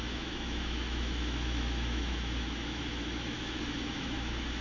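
Sport-fishing boat's engines running steadily while trolling, with the wake rushing behind the stern.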